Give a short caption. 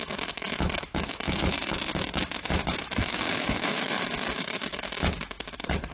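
A 138-shot, 0.8-inch multi-shot fireworks cake firing.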